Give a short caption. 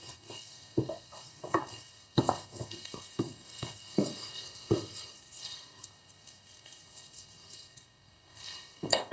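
Scissors snipping off the cord ends of a rope knob covering.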